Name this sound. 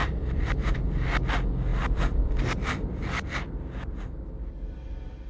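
scraping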